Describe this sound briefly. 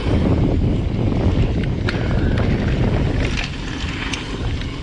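Wind buffeting a GoPro Hero 7 Black's microphone as a mountain bike rolls fast down a dirt flow trail, with tyre rumble on the dirt and the bike clattering over bumps.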